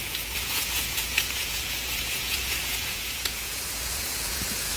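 Diced potatoes and peppers sizzling in oil in a stainless steel skillet, with many small crackles. About three and a half seconds in, water is poured into the hot pan and the crackling gives way to a smoother hiss that fades.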